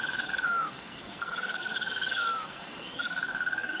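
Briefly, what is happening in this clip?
Marsh wildlife chorus.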